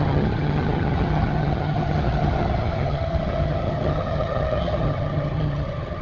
Monastiraki Station Athens, Greece - (535) Metro ride from Monastiraki to Ethniki Amyna
Binaural recording of a metro ride with line M3 from Monastiraki to Ethniki Amyna. It is pretty long with very regular periods between the stations.
Recorded with Soundmann OKM + Sony D100
10 March 2019, 16:35